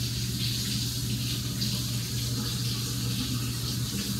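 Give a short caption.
Water tap running steadily into a sink, an even hiss with a low hum beneath it.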